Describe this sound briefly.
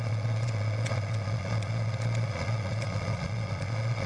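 Harley-Davidson Breakout's V-twin engine running steadily while riding on a wet road in the rain, with wind noise and rain rushing.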